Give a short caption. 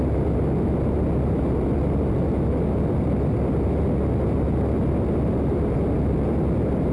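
Waco open-cockpit biplane in cruising flight: steady drone of the engine and propeller mixed with heavy wind rush over a microphone mounted outside on the wing.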